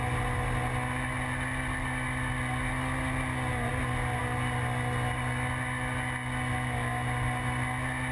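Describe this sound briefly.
BMW S1000RR sport bike's inline-four engine heard from onboard, running at high, fairly steady revs with wind rush.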